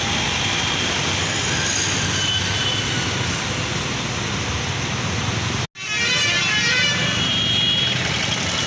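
Road traffic and bus engines running, a steady loud din; the sound cuts out for an instant about five and a half seconds in, then carries on.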